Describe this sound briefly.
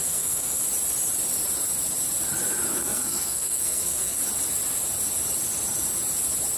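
A steady, high-pitched chorus of forest insects, unbroken throughout.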